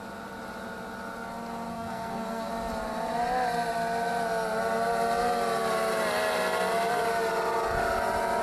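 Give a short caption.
DJI Phantom 3 quadcopter's four propellers humming in flight, their pitch wavering up and down, growing steadily louder as the drone flies closer.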